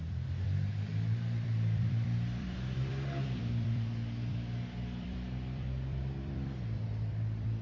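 A motor vehicle's engine running as it passes by, loudest about three and a half seconds in and fading away near the end.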